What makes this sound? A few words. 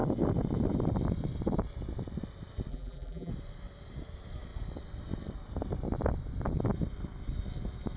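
wind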